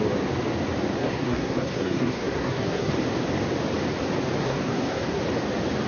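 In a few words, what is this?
waterfall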